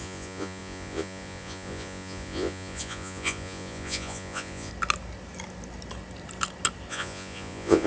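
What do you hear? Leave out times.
Close-miked eating sounds: chewing and crunching of a thick paste eaten by hand, with irregular crisp clicks and crackles.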